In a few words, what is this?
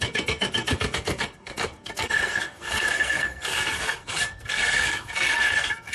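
wood lathe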